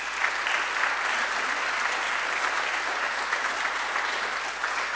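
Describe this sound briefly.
Church congregation applauding.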